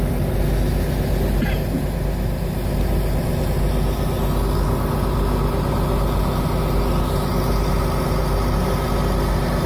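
A vehicle engine idling steadily, with a single sharp click about a second in.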